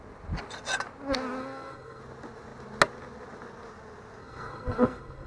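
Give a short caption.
Honey bees buzzing in a steady hum around an opened hive, stirred up by the disturbance.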